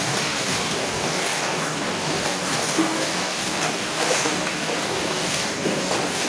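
Wading through shallow water in a corrugated steel culvert: a steady rush and slosh of water, with a splash at each stride.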